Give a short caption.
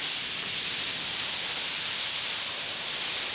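Rustling and crinkling of a large printed sheet as it is lifted, dragged and gathered up off the floor: a dense, hissing rustle that starts a moment in.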